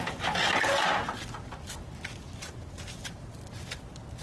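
Two loud bursts of rustling, handling noise in the first second or so, then only faint scattered clicks and ticks.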